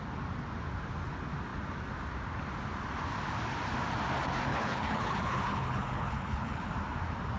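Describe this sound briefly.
Road traffic: cars passing on the street.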